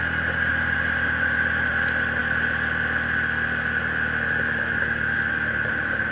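Yamaha Kodiak ATV's single-cylinder engine running steadily at cruising speed on a gravel road, a constant drone with no change in pitch.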